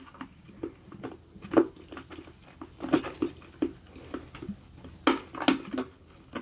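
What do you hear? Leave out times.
A person chewing crunchy baked edible clay close to the microphone: a steady run of crisp crunches.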